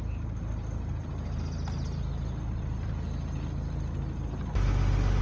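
A boat's inboard engine running steadily at low speed, a low, even drone. About four and a half seconds in it suddenly gets louder and fuller, as heard inside the pilothouse.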